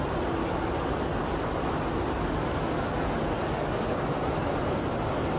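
A steady, even rushing roar with no distinct events in it.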